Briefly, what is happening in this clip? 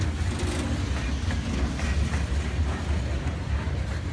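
Freight train cars rolling past.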